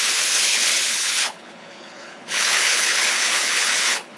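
A person blowing on a freshly soldered joint to cool it: two long breaths of rushing air, each under two seconds, with a short pause between.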